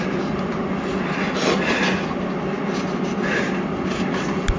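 Pencil lead scratching faintly on a carved wooden figure as a guide line is drawn, in a few soft strokes, with one sharp light click near the end.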